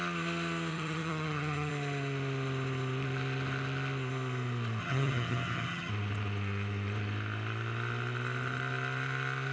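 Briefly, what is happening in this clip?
Mini moto race bike engine running hard around a track.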